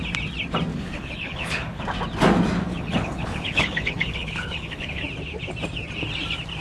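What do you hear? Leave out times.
A pen of many young chicks peeping constantly, a dense chorus of short high chirps. A few light knocks sound here and there over it.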